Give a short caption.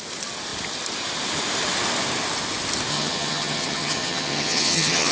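Sea surf washing in, with wind buffeting the microphone.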